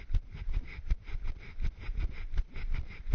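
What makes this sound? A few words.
footsteps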